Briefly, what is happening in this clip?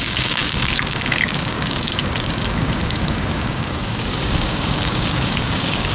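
Fish fillets frying in hot oil in a pan over an open fire.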